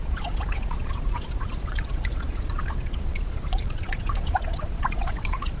water stream, Dletovo forest, Klana region.
Croatia, 26 August, 19:30